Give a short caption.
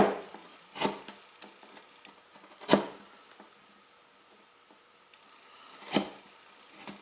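Bench chisel paring wood by hand, slicing curled shavings from a curved groove.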